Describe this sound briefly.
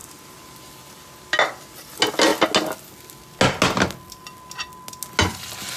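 Cabbage-and-egg pancake frying in oil in a nonstick pan.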